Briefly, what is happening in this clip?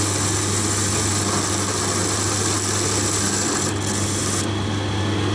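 Metal lathe running with a steady motor hum while a carbide turning tool takes light 10-thou cuts off the soft steel end of a quick-change tool-post cam-lock spindle.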